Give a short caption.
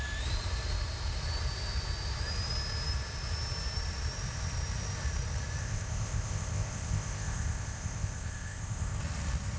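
Freewing Vulcan's 70 mm 12-blade electric ducted fan, driven by a 2957-2210Kv brushless motor on a 6S pack, run up to high power.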